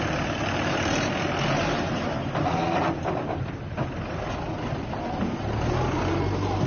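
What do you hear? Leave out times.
Diesel engines of a Mahindra tractor and a JCB backhoe loader running steadily, fading in after a brief silence.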